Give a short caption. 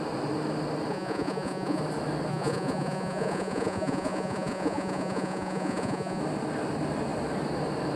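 Indoor skydiving wind tunnel running: a loud, steady roar of rushing air and fans, with a steady low hum of several held tones beneath it.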